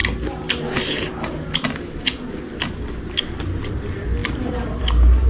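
A person eating close to the microphone: chewing with irregular sharp mouth clicks and smacks, and a low rumble near the end.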